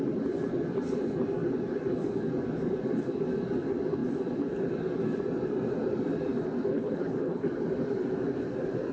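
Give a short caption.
Steady roar of a large pot of water at a rolling boil, with splashing and a few light clinks as a steel ladle pours the boiling water over a whole duck to scald its skin.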